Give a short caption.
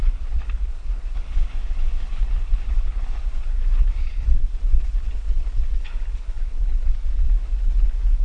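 Wind buffeting a helmet-mounted camera's microphone as a mountain bike rolls fast along a dirt singletrack, with tyres crunching over leaf litter and a few short clicks and rattles from the bike.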